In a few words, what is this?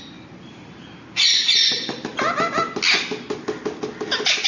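parakeet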